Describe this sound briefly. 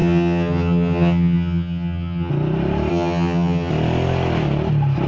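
Small motorcycle engine revving up and down several times.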